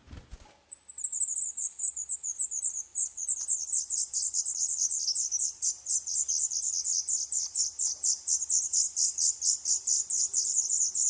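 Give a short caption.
Black redstart nestlings begging in the nest.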